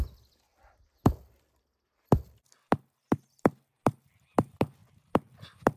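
Hammer blows: three slow strikes, then a steady quicker run of about two to three sharp strikes a second.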